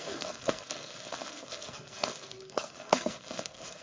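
Plastic mailer bag crinkling and rustling as it is handled, with scattered sharp crackles.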